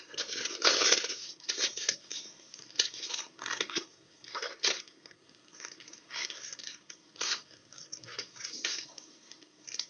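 Small scissors cutting fabric in short, irregular snips, faint, with thin paper crinkling as it is handled.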